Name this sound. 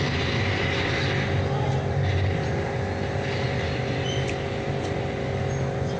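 machine hum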